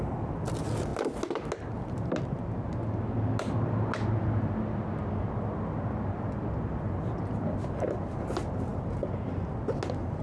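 Thin plastic water bottle crinkling and crackling in a hand as it is squeezed to water a seedling. The crackles come in short scattered clicks, a quick cluster about half a second in and more near the end, over a steady low hiss.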